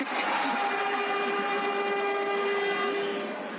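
A horn blown in a steady, held tone for about three seconds over crowd noise in a hall, fading near the end.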